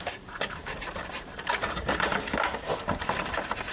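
Irregular small clicks and rustles of computer-fan wires being handled and routed by hand, with a couple of louder clicks a little over two seconds in.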